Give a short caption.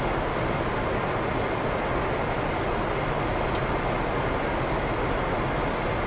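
Steady, even rush of flight-deck noise in a Boeing 787 at cruise altitude: airflow and air-conditioning hum.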